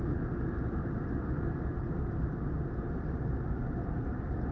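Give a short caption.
Steady low engine rumble from squid-fishing boats running in the harbour, with no breaks or changes.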